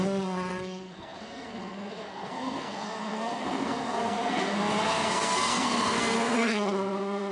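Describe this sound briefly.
Volkswagen Polo R WRC rally car's 1.6-litre turbocharged four-cylinder engine revving hard as the car passes on gravel, the pitch climbing and dropping through gear changes.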